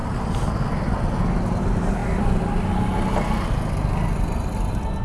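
A motorcycle engine running steadily, low and even throughout.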